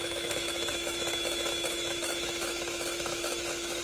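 Electric hand mixer running steadily with a constant motor hum, its beaters whipping egg yolks in a glass bowl as oil goes in drop by drop to start a mayonnaise emulsion.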